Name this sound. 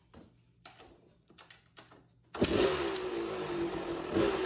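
motorcycle engine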